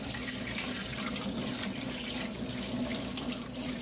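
Kitchen tap running steadily onto a whole raw chicken being rinsed by hand in a stainless-steel sink, with small irregular splashes as the hands turn the bird under the stream.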